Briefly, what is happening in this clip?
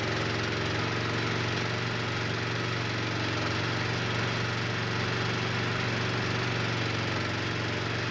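Small boat's engine running steadily at an even speed, a constant loud hum.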